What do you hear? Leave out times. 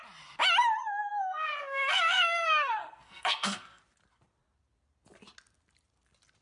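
Shiba Inu howling: a string of long, wavering calls.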